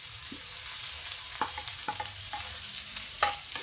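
Chopped onion sizzling in hot mustard oil with cumin in a metal kadhai. A wooden spatula stirs it, knocking and scraping on the pan a few times; the loudest knock comes a little past three seconds in.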